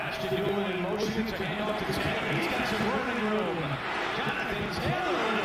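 Football game broadcast audio: a commentator's voice calling the play, with several short knocks.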